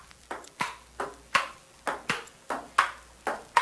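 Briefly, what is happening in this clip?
A ping-pong game played back from a 1963 Audio Fidelity stereo demonstration record.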